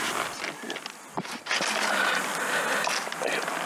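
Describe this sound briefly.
Bricks being set down by hand on brick and soil: several sharp knocks.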